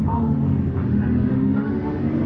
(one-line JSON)
{"title": "Stapleton Ln, Leicester, UK - British Superbikes 2004 ... Qualifying ...", "date": "2004-07-17 10:50:00", "description": "British Superbikes 2004 ... Qualifying ... part one ... Edwina's ... one point stereo mic to minidisk ...", "latitude": "52.60", "longitude": "-1.34", "altitude": "107", "timezone": "GMT+1"}